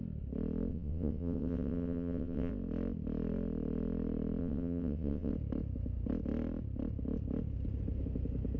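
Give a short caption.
Yamaha 250 dirt bike engine revving up and down as it is ridden over rough grass, heard close from the rider's helmet camera. Frequent clattering knocks come from the bike bouncing over the bumpy ground.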